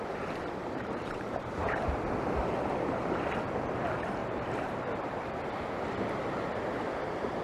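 Ocean surf breaking and washing up a flat sandy beach, a steady wash that gets a little louder about one and a half seconds in.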